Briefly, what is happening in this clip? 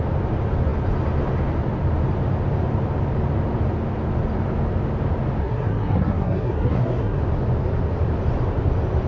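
Interior of a 2004 Gillig Advantage transit bus under way: steady engine drone with road and tyre noise.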